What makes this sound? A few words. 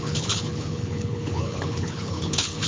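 metal clink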